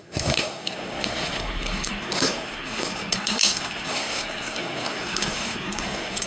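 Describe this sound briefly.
Allen key working the bolts of an electric scooter's split wheel rim loose.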